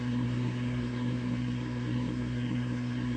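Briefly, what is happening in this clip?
Steady low machine hum throughout.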